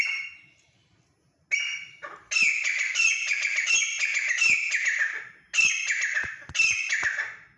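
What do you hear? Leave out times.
Grey francolin (teetar) calling.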